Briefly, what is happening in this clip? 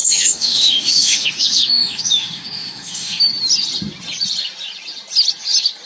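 Songbirds singing, many short chirps and trills overlapping into a continuous chorus.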